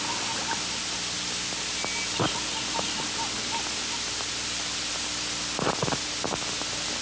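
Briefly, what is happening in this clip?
Steady hiss from an old videotaped TV broadcast.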